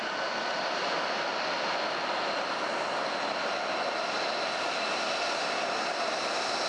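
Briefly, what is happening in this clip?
Lockheed Martin F-35 Lightning II's single Pratt & Whitney F135 turbofan running at taxi power: a loud, steady jet noise with a high whine of several steady tones.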